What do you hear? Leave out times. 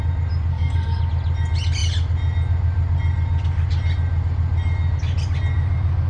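Diesel locomotive engine rumbling with a steady throb, growing louder as it comes closer.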